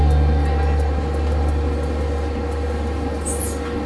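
Low, steady hum of a tram running, heard from inside the car; it is loudest at the start and eases off gradually.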